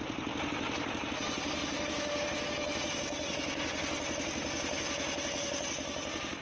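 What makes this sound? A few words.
circular saw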